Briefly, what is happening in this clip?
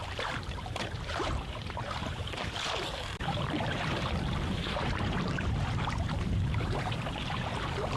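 Wind rumbling on the microphone over waves splashing and lapping against a folding canoe's hull as it is paddled into a headwind.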